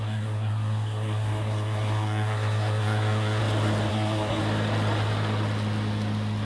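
Cub Cadet LT42e lithium-ion electric lawn tractor mowing grass: its electric motors run with a steady low hum over a broad whir from the cutting deck. The sound starts abruptly at the beginning.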